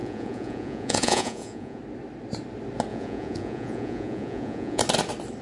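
Steady hum of a kitchen extractor hood fan, with two short bursts of rustling noise about four seconds apart and a few light clicks as sauce ingredients and containers are handled.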